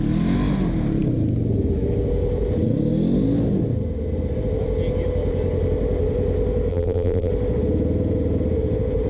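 Polaris RZR side-by-side engine revving up and down several times in the first half as it works for momentum on a slick, rutted climb, bottoming out, then held at a steady pitch.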